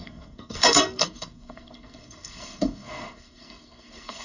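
Handling noise at a desk: a sharp clatter about half a second in, then softer rustles and shuffles, over a faint steady hum.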